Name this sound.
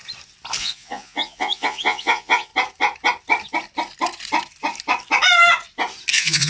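chicken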